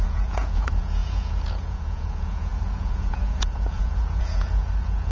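Steady low vehicle rumble heard from inside a car, with a few brief clicks.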